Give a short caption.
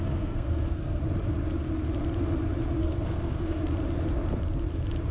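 Riding noise of a bicycle on the road, heard from the bike: a steady rumble of tyres and air rushing past the microphone, with a steady hum and a few faint clicks.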